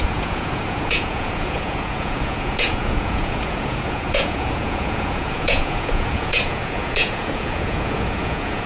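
Rotary speed-selector knob of a Longway Dlx 750 W mixer grinder clicking through its positions: six sharp clicks, coming closer together towards the end.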